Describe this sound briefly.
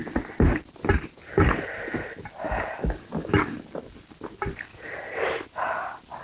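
A person eating rice and potato curry by hand: chewing and wet mouth smacks, with fingers mixing rice on a steel plate.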